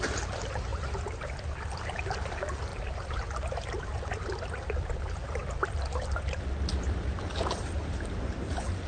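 Shallow creek water trickling faintly over gravel, under a steady low rumble, with a few light clicks in the last few seconds.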